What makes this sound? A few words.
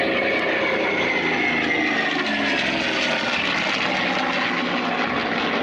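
propeller aircraft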